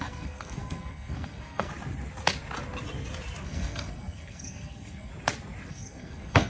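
A smouldering pile of dry palm fronds and farm debris being raked and poked with a long-handled tool: a few sharp cracks and snaps, the loudest about six and a half seconds in, over a steady low rumble.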